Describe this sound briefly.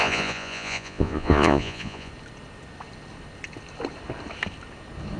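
Kayak paddle strokes.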